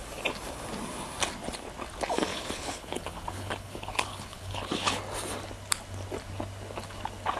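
Close-miked chewing and biting of food, with irregular wet mouth clicks and smacks. A faint low hum comes in about halfway through.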